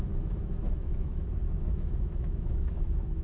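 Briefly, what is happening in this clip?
Pickup truck driving on a wet dirt road, heard from inside the cab: a steady low rumble of engine and tyres, with a few faint ticks.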